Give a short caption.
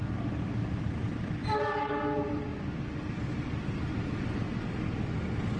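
Argo Lawu executive train, hauled by a CC206 diesel-electric locomotive, running straight through the station without stopping: a steady loud rumble of engine and wheels on the rails.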